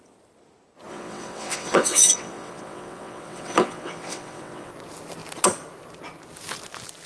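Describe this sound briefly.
Steel Spez-5 B.R.U.T throwing knives striking a wooden log target.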